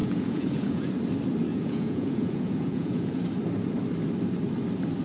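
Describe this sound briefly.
Inside the cabin of a jet airliner rolling along the runway after touchdown.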